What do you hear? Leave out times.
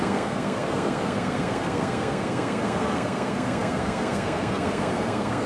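E6 series shinkansen braking to a stop at a platform.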